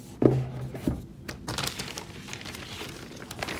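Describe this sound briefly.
Thin clear plastic wrap being gathered up and crumpled in the hands, with irregular crinkling and crackling and a few sharper crackles.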